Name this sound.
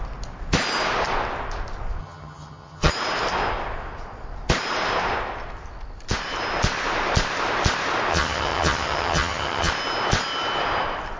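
revolver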